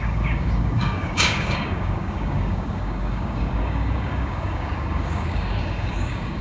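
Scania R560's V8 diesel engine running as the tractor unit rolls slowly, a low steady rumble. About one and a half seconds in comes a short, sharp air hiss from the air brakes, with fainter hisses just before it.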